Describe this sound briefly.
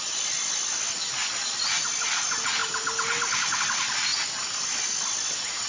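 Outdoor nature ambience of birds and insects. A high insect chirring comes in even, regular pulses over a soft hiss.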